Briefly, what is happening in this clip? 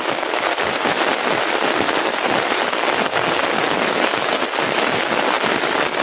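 Heavy rain falling steadily: a dense, even hiss of countless drops hitting the ground and surfaces.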